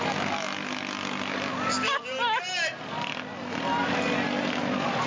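Several Yamaha Rhino side-by-side engines running as they race around a dirt track, a steady drone, under voices. About two seconds in, a loud wavering, warbling call rises above them for under a second.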